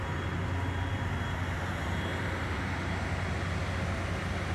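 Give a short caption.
Steady drone of drilling-rig machinery: a constant low hum under an even wash of noise.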